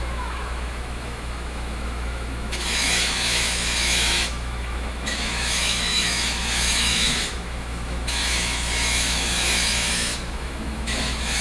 Yilan City, Taiwan - Knife grinding sound
Knife grinding sound, Binaural recordings, Zoom H4n+ Soundman OKM II